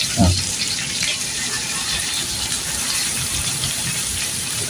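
Fish shallow-frying in hot oil in a cast-iron pan: a steady, fine crackling sizzle.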